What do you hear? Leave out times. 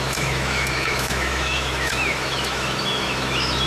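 Victorinox Huntsman pocket knife whittling a piece of wood flat: short sharp clicks of the blade cutting, at irregular intervals. Birds chirp throughout, over a low steady hum.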